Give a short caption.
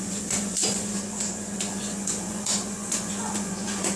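Scattered faint clicks and taps, about ten at irregular intervals, as pizza dough is handled and rounded into a ball by hand, over a steady low hum.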